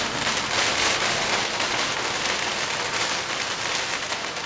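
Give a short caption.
A long string of firecrackers going off in a continuous, dense crackle, starting abruptly.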